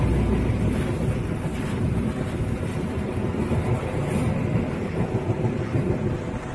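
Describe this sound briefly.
Diesel locomotive hauling a passenger train past at close range.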